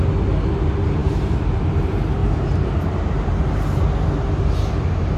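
Suburban passenger train running, heard from inside the carriage: a steady low rumble of wheels and running gear with a faint steady hum.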